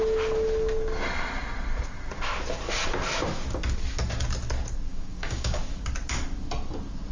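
Typing on a MacBook laptop keyboard: quick, irregular key clicks. A held ringing tone fades out about half a second in.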